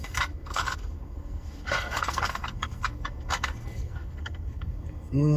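Cutlery scraping and clicking against a plate of food in several short bursts, busiest about two seconds in. A man's voice comes in near the end.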